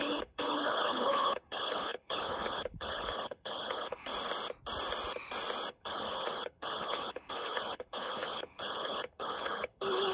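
FM radio static from a Börne portable radio's speaker as it is tuned up the band between stations, an even hiss that drops out briefly about every two-thirds of a second as the tuning steps from frequency to frequency.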